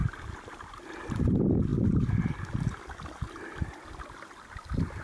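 Wind buffeting the microphone in a few low gusts, the strongest about one and a half seconds in, over a faint steady hiss of trickling water.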